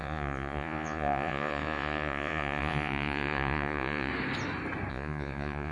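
Steady drone of road traffic from a nearby main road, vehicle engines and tyres blending into one even rumble with no single vehicle standing out.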